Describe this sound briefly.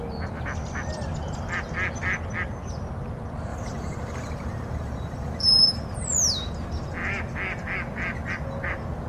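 Birds calling over a steady low background: repeated sharp whistles sweeping downward, short rapid trills of about five notes, and low short calls.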